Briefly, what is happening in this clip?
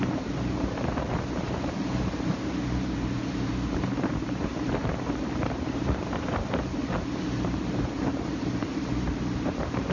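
Engine of the small passenger ferry Funauki-maru running steadily under way, with wind gusting on the microphone.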